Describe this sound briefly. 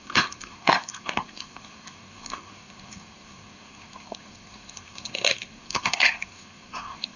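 Hamiltonstövare puppy chewing and crunching food.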